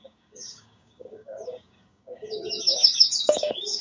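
Birds chirping, heard over an online video call, with a quick run of repeated high chirps in the second half.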